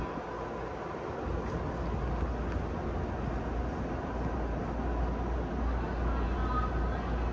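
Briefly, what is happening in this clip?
Tokyu 5000-series electric commuter train standing at a station platform.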